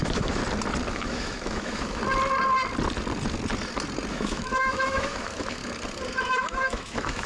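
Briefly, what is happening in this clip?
2021 Giant Reign Advanced Pro 29 mountain bike riding down a rocky trail: tyres crunching over rock and dirt, with the bike knocking and rattling over bumps.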